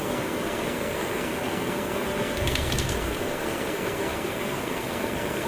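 A quick run of three or four computer keyboard keystrokes, with a low thump, about halfway through over faint room hiss. The keystrokes enter a new ticker symbol into the trading software.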